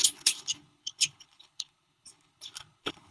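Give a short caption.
Light, irregular clicks and taps, about eight in all, of hockey cards being handled, shuffled and set down by gloved hands.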